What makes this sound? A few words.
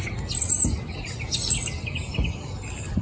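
birds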